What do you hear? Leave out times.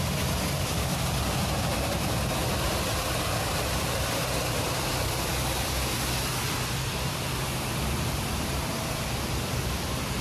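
Hydraulic-drive friction rollover car wash machine running: water spraying with a hiss over a low machinery hum.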